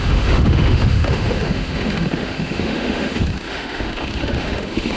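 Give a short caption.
Mountain bike rolling fast over a dirt trail: a rough rumble of the tyres on dirt and roots, with sharp knocks and rattles from the bike over bumps.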